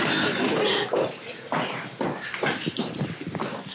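Audience laughing and talking indistinctly, loudest in the first second, then fading into scattered chatter with a few short knocks.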